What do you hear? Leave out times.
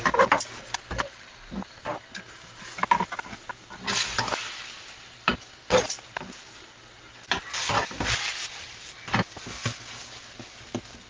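Beaten eggs stirred fast in a stainless-steel bowl.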